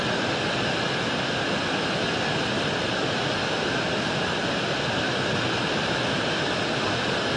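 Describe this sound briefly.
The Swat River in heavy flood: a steady rush of fast, muddy floodwater.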